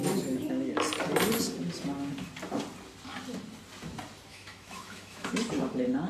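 Indistinct voices talking in a small room, with a few light clinks and knocks; it eases off in the middle before the voices pick up again near the end.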